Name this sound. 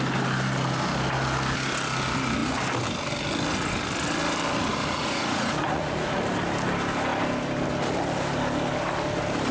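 boat motor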